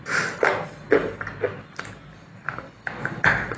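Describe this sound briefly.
A person biting and chewing food close to the microphone.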